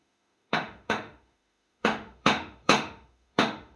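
Goldsmith's hammer striking metal on a small anvil block: about six sharp blows in uneven groups, each ringing briefly.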